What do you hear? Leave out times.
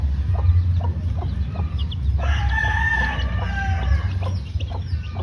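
Backyard gamefowl.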